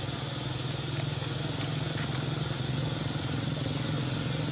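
A small engine running steadily at idle, a low, even drone with no change in speed.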